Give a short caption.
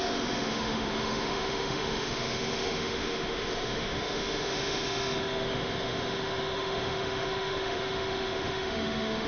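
Shizuoka Railway 1000 series electric train standing at the platform, its onboard equipment humming steadily with several level tones.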